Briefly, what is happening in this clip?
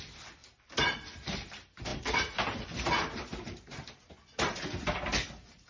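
Sheetrock ceiling being torn down with a Hartford plaster hook: a long run of irregular cracks, thuds and crashes as gypsum board breaks and pieces come down.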